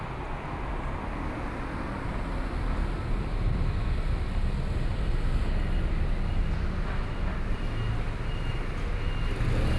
Changhua City, Taiwan - walk in the Street
walking in the Street, Convenience store, Checkout, Traffic Noise, Zoom H4n+ Soundman OKM II
Changhua County, Taiwan, 8 October, ~15:00